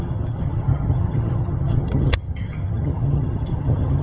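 VW Brasília's rear-mounted air-cooled flat-four engine idling with a steady low rumble. A single sharp click a little past halfway.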